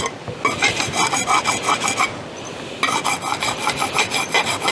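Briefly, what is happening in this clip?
A steel knife blade being sharpened against a flat metal bar, in two runs of quick scraping strokes.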